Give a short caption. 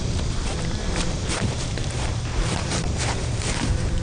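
Handling noise from a handheld video camera as it is picked up and carried.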